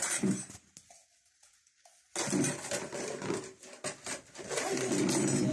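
Pots and household items clattering and knocking as they are moved about while a room is tidied. The sound breaks off for a second or so about a second in, then starts again abruptly.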